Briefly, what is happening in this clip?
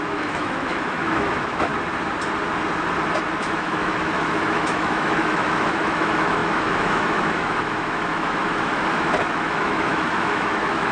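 Mitsubishi Fuso Rosa minibus running, heard from inside the cabin: a steady engine and road noise.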